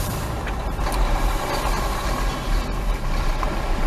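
Car running at low speed, heard from inside the cabin: a steady low engine and road rumble that cuts off suddenly near the end.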